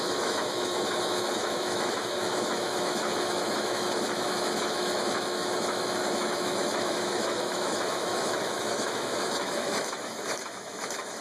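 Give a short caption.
Web-fed printing press running, a steady mechanical whir and rattle as the paper web feeds off the roll through the press.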